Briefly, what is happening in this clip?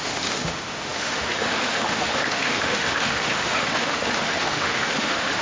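Mountain creek running steadily, an even rush of water.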